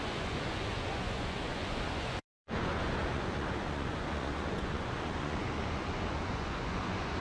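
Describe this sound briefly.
The Lower Falls of the Yellowstone River, a steady heavy rush of falling water with a strong low rumble, heard close to the brink of the falls.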